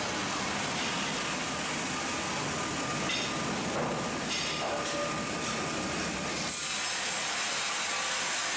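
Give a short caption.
Mebor HTZ 1200 PLUS horizontal band sawmill sawing a softwood log, the band blade running through the wood.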